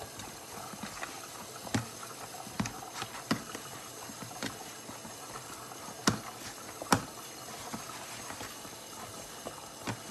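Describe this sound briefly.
Hand kneading flour-and-cornmeal dumpling dough in a plastic tub: irregular knocks and thuds.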